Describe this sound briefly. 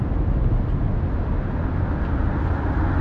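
Busy city street traffic under a steady low rumble.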